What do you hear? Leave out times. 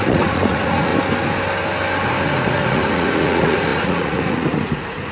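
Diesel engine of a wheeled loader running under load.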